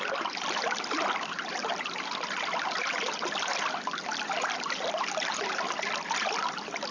Lithuania, Utena, brooklet
little brook, still unfrozen